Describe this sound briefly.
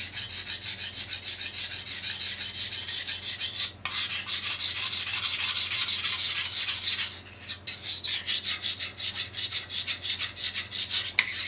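A steel knife blade (a South American asado knife) stroked rapidly back and forth on a water-soaked whetstone during sharpening, making a wet grinding rasp. The strokes come in long runs broken by several short pauses.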